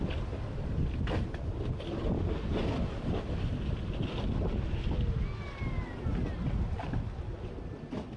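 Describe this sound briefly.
Wind rumbling on the microphone, an uneven low buffeting with a few short knocks.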